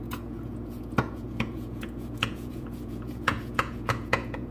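Utensil tapping and knocking against a baking dish, about ten sharp irregular taps with a quick cluster in the second half, as the baked potato-and-chicken casserole is cut and served. A steady low hum runs underneath.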